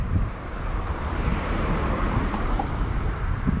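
A car passing along the street, its tyre and engine noise swelling to a peak about two seconds in and then easing off.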